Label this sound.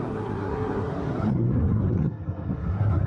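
wind noise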